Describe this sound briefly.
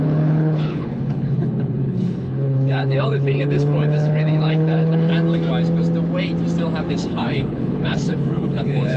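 Modified VW Caddy's swapped-in Audi S3 TFSI turbocharged four-cylinder, heard from inside the cabin under hard track driving.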